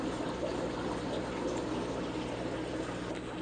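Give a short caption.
Aquarium water trickling and splashing steadily, as from a filter return, over a low steady electric hum from the pump.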